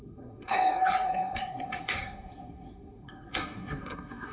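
Doorbell ringing once, about a second in, its tone dying away over a couple of seconds; a sharp click of the door latch follows as the door is opened.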